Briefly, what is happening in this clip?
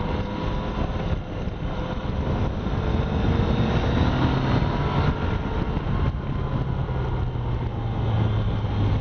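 Motorcycle engine running under way, its pitch rising and falling several times with throttle and gear changes, over a steady rush of noise.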